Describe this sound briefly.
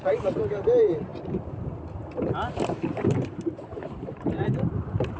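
Men's voices speaking in short bursts over a steady low rumble of wind on the microphone.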